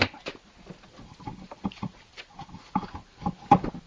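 Irregular scuffs, taps and knocks of a large car tire on a steel wheel being lifted off the floor and carried by hand, with a sharper knock near the end.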